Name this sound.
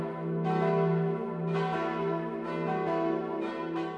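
church bells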